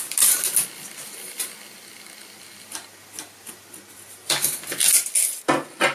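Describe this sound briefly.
Workbench handling sounds: a red cedar board set down and shifted on a wooden bench top.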